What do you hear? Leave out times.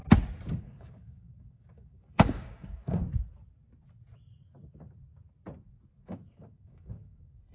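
Firewood rounds thudding into a pickup's bed and a splitting axe striking and splitting rounds of wood.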